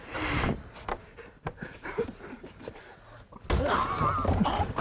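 A cream cake slapped into a man's face: a sudden wet thud about three and a half seconds in, followed by loud voices.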